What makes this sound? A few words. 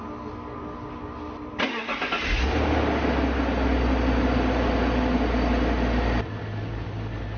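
car engine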